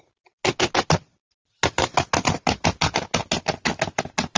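A plastic Littlest Pet Shop cat figurine tapped along a wooden surface to act out running footsteps. There are four quick taps, a short pause, then an even run of sharp taps at about six a second.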